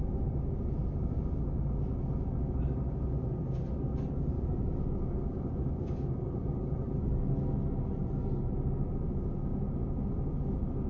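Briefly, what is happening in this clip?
City bus engine running at a steady pitch with a low rumble, heard from inside the bus.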